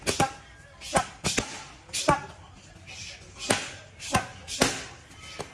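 Boxing gloves striking leather focus mitts on pad-work: about ten sharp smacks in singles and quick pairs, irregularly spaced.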